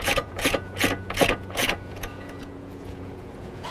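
Socket ratchet wrench clicking in quick, even strokes, about three a second, as it spins the propeller nut off a Mercury outboard's prop shaft; it stops about halfway through.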